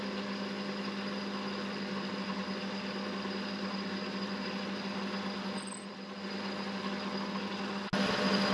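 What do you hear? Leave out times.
Metal lathe running, turning down a cast aluminium-bronze part: a steady motor and gearing hum with the noise of the cut.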